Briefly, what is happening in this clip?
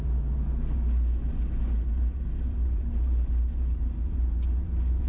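Four-wheel drive running steadily along a gravel road: even engine drone over a heavy, constant low rumble.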